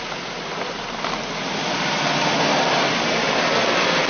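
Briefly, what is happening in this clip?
2019 Suzuki Jimny's 1.5-litre four-cylinder petrol engine pulling at low speed off-road.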